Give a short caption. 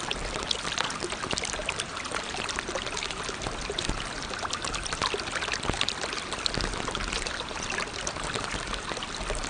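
Steady sound of running water, like a stream, with many small splashing clicks.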